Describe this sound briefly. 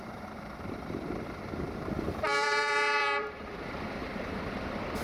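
Electroputere 060-DA (LDE2100) diesel-electric locomotive sounding its horn.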